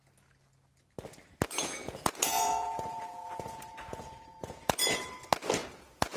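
A string of 9mm Glock 19 pistol shots fired at steel targets, with the struck steel plates clanging and ringing on after the hits. A quick group of shots starts about a second in, the plates ring out through a pause, and more shots follow near the end.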